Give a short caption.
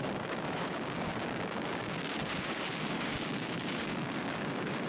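Loud, steady wind rushing over the microphone of a phone carried outside a car driving along a road.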